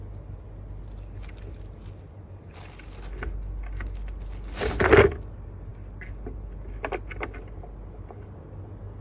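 Plastic balls rattling and clicking in a tiered ball-track cat toy as a kitten paws at it, in scattered taps and short clatters, the loudest about halfway through.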